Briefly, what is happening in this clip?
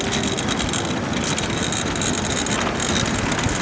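A loaded folding wagon's wheels rolling over pavement: a steady rumble with frequent small rattles and clicks.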